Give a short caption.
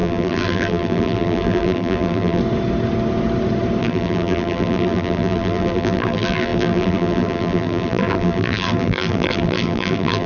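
Mixing bowl, fork and metal loaf pan knocking and clinking as batter is scraped and poured from the bowl into the pan.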